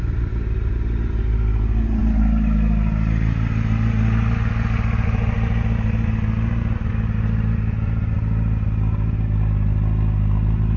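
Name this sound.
motorcycle engine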